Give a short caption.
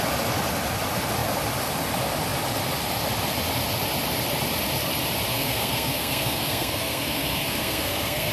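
Mountain stream rushing over rocks in a steady, unbroken rush of water.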